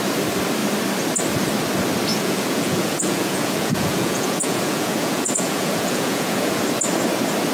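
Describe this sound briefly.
Steady rush of flowing river water.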